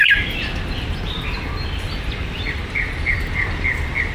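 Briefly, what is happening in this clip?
Red-whiskered bulbul singing.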